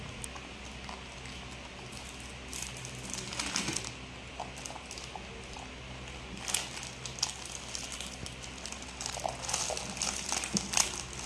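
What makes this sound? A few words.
noodle packet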